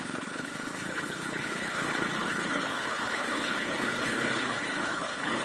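KTM 500 EXC's single-cylinder four-stroke dirt-bike engine running at light, fairly steady throttle on a trail, its note swelling and easing slightly with the throttle.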